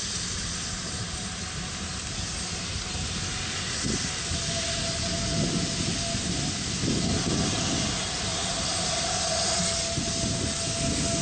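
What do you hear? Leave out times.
GWR steam locomotive running tender-first as it approaches with its coaches: steam hissing that swells and fades.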